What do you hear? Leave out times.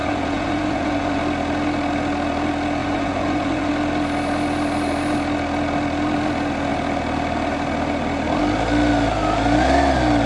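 Kawasaki Z H2 SE's supercharged inline-four idling steadily.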